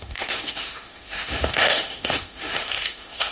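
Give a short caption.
Clear plastic wrapping crinkling and crackling as it is pulled off a cardboard parcel, in irregular bursts.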